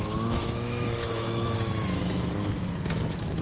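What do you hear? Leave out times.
Snowmobile engine running while riding through snow, its pitch rising and falling with the throttle, with a few sharp knocks from the ride.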